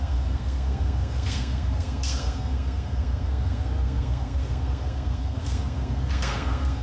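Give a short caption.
Steady low background rumble with a few soft, scattered thuds and shuffles as hands and bare feet land on a yoga mat over a wood floor during a sideways crouching hop. The landings are short and irregular.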